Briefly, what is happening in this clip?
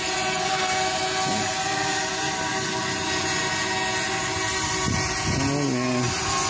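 JJRC X12 Aurora quadcopter's brushless motors and propellers humming steadily as it hovers, a whine made of several steady tones.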